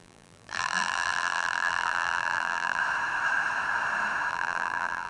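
A woman's long, steady audible exhale, a breathy hiss without voice that starts about half a second in, lasts about four and a half seconds and fades out at the end. It is the slow breath out of a paced diaphragm-breathing exercise.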